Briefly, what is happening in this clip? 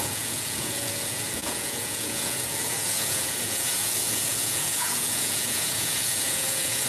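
Tomatoes sizzling in a pot on a gas burner, a steady frying hiss.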